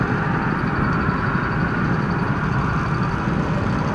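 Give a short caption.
Model subway train running along its track, carrying the camera: a steady run of motor, gear and wheel-on-rail noise.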